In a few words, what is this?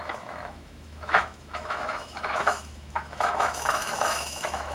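toy train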